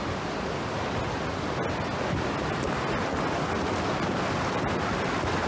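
Steady rush of a mountain stream under a wooden footbridge, growing louder about two seconds in, with footsteps on the wooden planks.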